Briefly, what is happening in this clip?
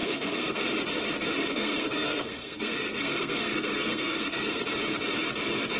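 Spirit box sweeping radio frequencies.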